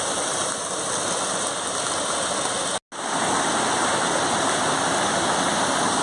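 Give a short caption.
Steady rushing of a waterfall and its stream.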